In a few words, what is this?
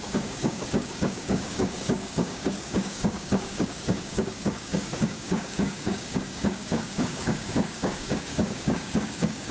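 steam locomotive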